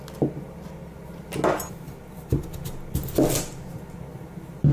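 Pumpkin pieces and kitchen utensils handled on a wooden cutting board: several separate knocks and clatters, the loudest about three and a half seconds in.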